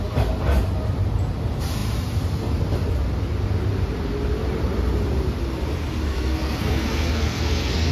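Hiroden 3900-series articulated tram running away from the stop along wet street track: a steady low rumble, with a couple of wheel knocks about half a second in and a faint wavering whine in the middle. A hiss swells near the end.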